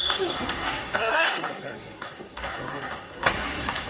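Table tennis rally: a celluloid ball clicking off rubber-covered bats and the table in quick succession, with voices in the background.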